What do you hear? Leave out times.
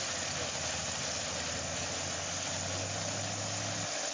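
Piston engines of a large twin-engined biplane idling on the ground: a steady engine noise.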